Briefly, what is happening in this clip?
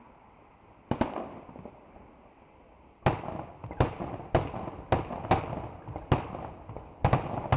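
Aerial fireworks shells bursting.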